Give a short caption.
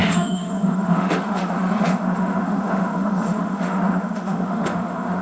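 Steady low hum and background noise from an old video recording playing through a television, with scattered faint clicks.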